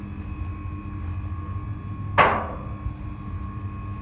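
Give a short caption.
Hydraulic power pack of a 5-ton four-cylinder scissor lift running with a steady hum as the platform raises a car.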